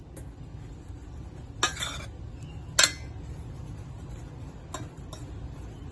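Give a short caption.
Metal spoon stirring flour and chopped vegetables in a stainless steel bowl, mixing bakwan fritter batter, with several sharp clinks as the spoon knocks against the bowl.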